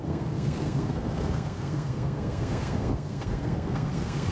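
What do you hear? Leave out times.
A small boat's engine running at low speed.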